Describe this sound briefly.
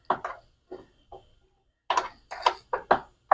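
Metal clicks and taps of a 10 mm wrench on a coolant-reservoir mounting fastener being loosened. The sharp ticks come irregularly.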